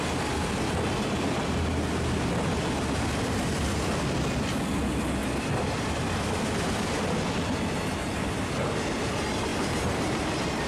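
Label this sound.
freight train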